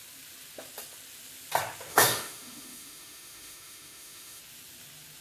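Chana frying in a metal kadai with a faint steady sizzle. A steel spoon clinks and scrapes against the pan: two light clicks about half a second in, then two louder scrapes near one and a half seconds in, the second one the loudest.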